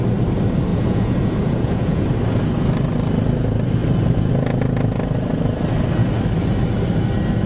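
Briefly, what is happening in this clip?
OH-58 Kiowa helicopter in flight, heard from inside the cockpit: the steady noise of its rotor and turbine engine.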